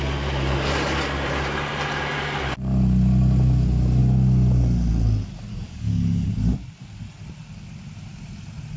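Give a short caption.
A heavy machine's diesel engine running steadily under broad mechanical noise.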